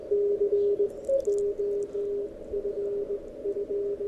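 Morse code (CW) from a distant amateur station on 40 metres, heard through an Elecraft K3 receiver's narrow CW filter on the shared apex loop receive antenna: a single keyed tone of dots and dashes over band hiss. A brief higher tone from another signal cuts in about a second in.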